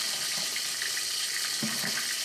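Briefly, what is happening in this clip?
Steady hiss of food sizzling in a pan on a wood-burning tent stove, with a few faint ticks and crackles.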